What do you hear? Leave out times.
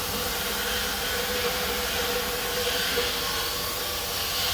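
Sand-blasting cabinet's electric dust-collector blower running steadily: a constant mid-pitched hum over rushing air.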